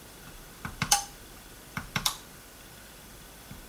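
Repaired smart plug being clicked on and off with its side switch: pairs of short, sharp clicks from the button and the relay inside, three rounds about a second apart.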